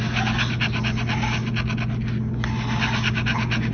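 A metal key-shaped scratcher scraping the latex coating off a scratch-off lottery ticket in many quick, short strokes, with a steady low hum underneath.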